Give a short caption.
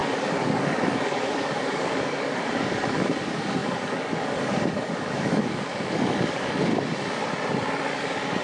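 Westland Sea King helicopter hovering, its rotor and twin turboshaft engines running steadily.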